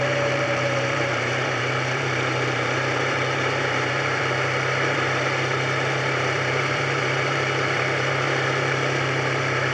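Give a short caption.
Motorcycle engine running at a steady cruise, heard from the bike itself along with wind and road noise.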